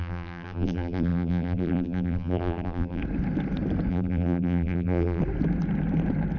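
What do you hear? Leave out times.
Dishwasher running, heard from inside the wash tub: water spraying and sloshing steadily over the hum of the pump motor.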